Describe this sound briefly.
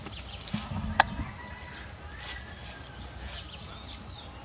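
Long bamboo pole jabbing into the branches of a tamarind tree to knock the fruit down: leaves rustling and several sharp knocks.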